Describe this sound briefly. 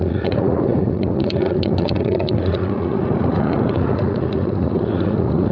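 Steady rumble of wind and road noise on a bicycle-mounted camera as a road bike climbs slowly.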